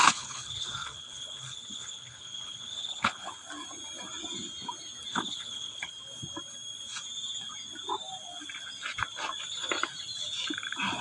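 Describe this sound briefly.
Steady high-pitched insect chorus, with a few faint clicks and knocks.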